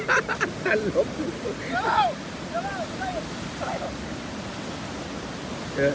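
Steady wash of small ocean waves breaking on a sandy beach. There are short voice sounds near the start and a few brief distant calls a couple of seconds in.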